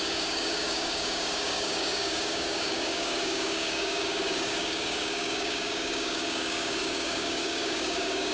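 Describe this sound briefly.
Makita JR3050T corded reciprocating saw with a Milwaukee metal-cutting blade sawing through two 20×40 mm steel box-section tubes with 2 mm walls, fed by a 5 kg hanging weight. It runs as a steady mechanical drone.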